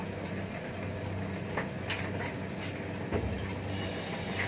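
Ceramic bowls clinking and knocking as they are handled in a stainless steel kitchen sink, a handful of short knocks in the middle, over a steady low hum and hiss.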